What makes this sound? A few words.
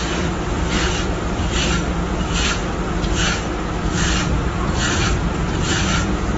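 cat brushing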